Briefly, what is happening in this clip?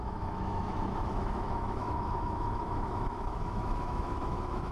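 Go-kart engine running at racing speed, picked up by an onboard camera.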